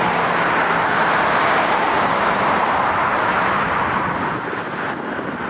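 Airbus A350 jet engines on short final in a gusty crosswind: a steady rushing jet noise that eases a little about four seconds in.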